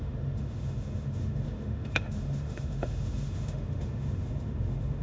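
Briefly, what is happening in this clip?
Steady low hum of room noise.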